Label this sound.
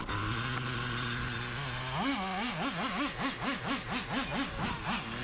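nitro RC engine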